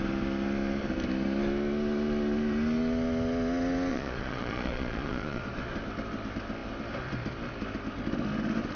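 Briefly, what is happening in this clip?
Husqvarna dirt bike engine under way off-road, its note climbing and dropping back several times as it is throttled up and shifted.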